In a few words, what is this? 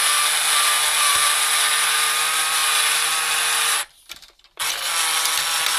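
toy motor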